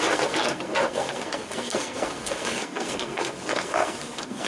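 A cotton rag wiping and rubbing along a cardboard box, in quick, irregular strokes.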